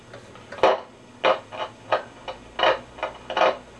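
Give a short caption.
Short, loud static bursts from the speaker of a Grunow 1191 all-wave tube radio as its tuning dial is turned, about nine at irregular intervals. The restorer takes each burst for a station being hit without its program coming through, and suspects an IF stage or the detector.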